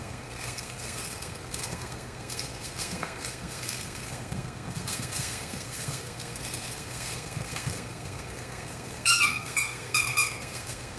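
Puppies scrambling and pawing on a blanket, a soft rustling and scratching. Near the end a squeaky plush toy being chewed gives a few short squeaks.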